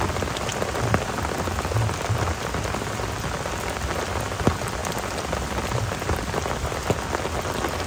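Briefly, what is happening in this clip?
Heavy rain falling steadily, with many large drops striking close by as sharp ticks.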